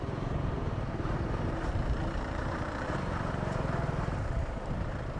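Motorcycle engine running steadily during a ride, with wind rumble on the microphone.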